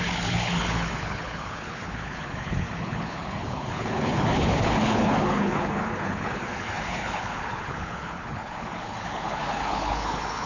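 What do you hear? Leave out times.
Highway traffic passing close by: cars, trucks and motorcycles go past one after another, each engine and tyre noise swelling and fading.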